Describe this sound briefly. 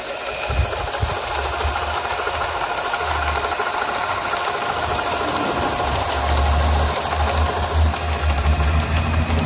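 Universal electric motor running steadily under autotransformer speed control, turning a railway tachogenerator: a continuous motor whine with a mechanical hum.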